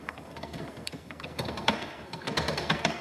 Planetarium-Eise Eisingastraat, Franeker, Nederland - planetarium-the works
Franeker is a very old town that used to have a planetarium. Eise Elsinga was a son of a poor wool woolcomber. Although he was very intelligent, he was not aloud to go to nschool: he had to work. In his free hours he studied mathematics and astronomics. At the age of 15 he published a 650 pages book on mathematics and in 1774-1781 he build a planetarium in his living roomn. It is a wonderfull constructuion of our solar system and very very accurate for many centuries by now.
This is the sound of the heart of the mechanism. The clockwork
Fryslân, Nederland, 26 October 2015, 16:59